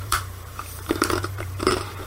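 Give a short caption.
A person biting into a double chocolate cookie.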